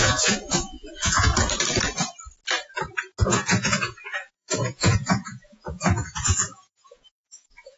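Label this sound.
keyboard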